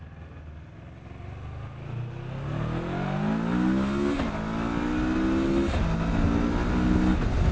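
Kawasaki Versys 650's parallel-twin engine accelerating on the road, its pitch climbing and then dropping at three gear changes, about halfway through and twice more near the end. Wind and road rumble grow louder as speed builds.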